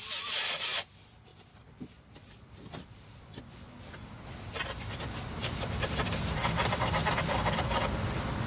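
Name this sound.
angle grinder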